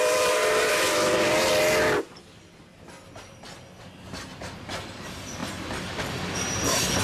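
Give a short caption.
Nickel Plate Road 765, a 2-8-4 Berkshire steam locomotive, sounding its chime steam whistle in several tones.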